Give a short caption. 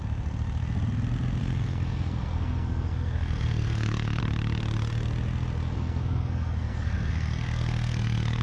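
Arctic Cat 450 ATV's single-cylinder engine revving up and easing off over and over as it spins donuts in mud and snow. Each rev comes with a hiss of slush and mud flung from the spinning tyres.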